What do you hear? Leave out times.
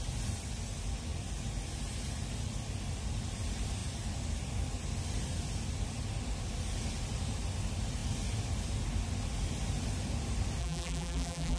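Gravity-feed automotive spray gun hissing steadily as compressed air atomizes clear coat onto a car's body panels.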